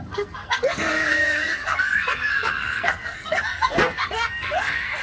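Laughter: a quick run of short rising 'ha' sounds, about three a second.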